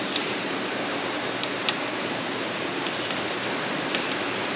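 Small sharp clicks and taps of metal rivets being handled and pushed into pre-drilled holes in a clamped aluminium part, a few scattered clicks over a steady background hiss.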